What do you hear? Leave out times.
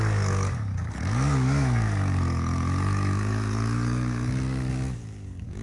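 Kawasaki 140 dirt bike's single-cylinder four-stroke engine revving up and down over and over as it is ridden fast through a series of rollers, with the throttle opening and closing over each bump. The revs drop off briefly a few times.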